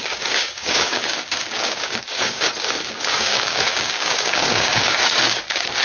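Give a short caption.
Plastic packaging of diamond painting drills crinkling continuously as it is handled and packed away.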